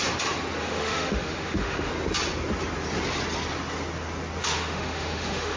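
Factory machinery running steadily with a low hum, with sharp clicks and knocks about six times, spread through the stretch.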